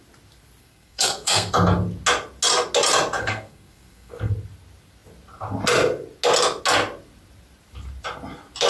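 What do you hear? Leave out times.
Light metallic clicks and clinks of hand tools on the nuts and bolts of a swivel caster being fastened to a sheet-steel panel.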